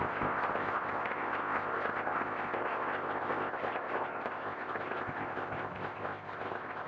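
Studio audience applauding steadily on a 1942 radio broadcast recording, greeting the star after his introduction.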